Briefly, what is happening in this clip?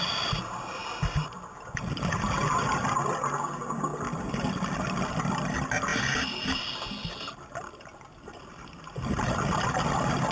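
Scuba breathing through a demand regulator underwater.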